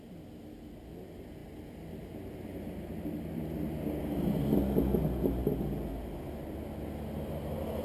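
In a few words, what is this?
car engine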